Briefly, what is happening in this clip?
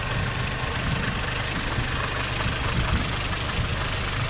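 Audi A4 B6's 2.0 ALT naturally aspirated petrol four-cylinder idling.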